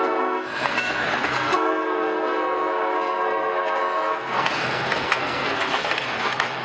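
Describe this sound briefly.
EMD SW1200 switcher's chime horn sounding in blasts as the train passes.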